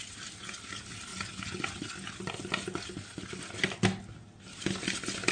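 A utensil stirring thick batter in a bowl by hand, fast scraping and ticking against the bowl's sides as flour is worked into warm milk and oil. One louder knock comes about three and a half seconds in, followed by a short pause before the stirring resumes.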